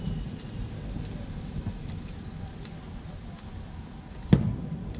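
Crickets chirping in a steady high trill, with a single sharp firework boom about four and a half seconds in.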